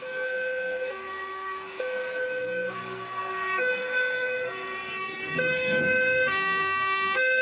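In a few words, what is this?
police siren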